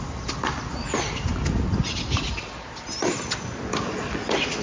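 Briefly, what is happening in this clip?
Tennis ball hit with a racket in a baseline groundstroke rally on a hard court.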